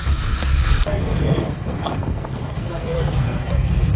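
Low steady rumble of a fishing boat's engine under way, with wind on the microphone and faint voices. The sound changes abruptly about a second in.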